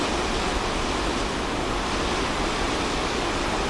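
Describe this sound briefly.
Waterfall rushing steadily, a continuous noise of falling water.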